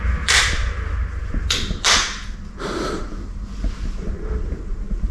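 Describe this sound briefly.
Footsteps scuffing on a bare floor, a handful of short irregular steps, over a steady low rumble.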